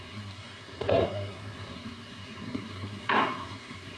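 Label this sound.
pan and spoon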